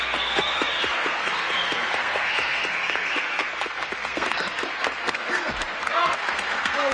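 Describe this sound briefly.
Studio audience applauding and cheering.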